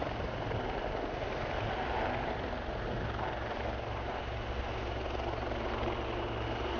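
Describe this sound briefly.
Royal Navy Westland Lynx and AgustaWestland Wildcat helicopters flying close by: a steady, loud, fast beat of rotor blades over the hum of their turbine engines.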